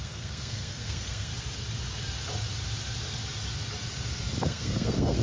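Steady hiss over a low rumble from an open pellet grill loaded with smoking meat. Near the end come a few short, soft dabbing sounds as a sauce mop is brushed onto the meat.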